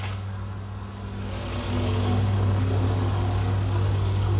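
An engine running with a steady low hum, growing louder and fuller about two seconds in.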